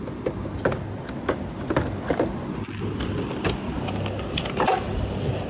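Toy packaging being handled: irregular light clicks and taps, with a louder clack about four and a half seconds in.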